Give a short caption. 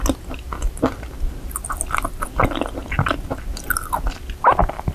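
Someone chewing and biting into yakgwa cookies, a run of crunchy, irregular mouth sounds.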